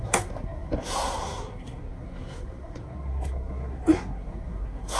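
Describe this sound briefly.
A man's hard exhales and gasps of effort as he presses dumbbells through his reps.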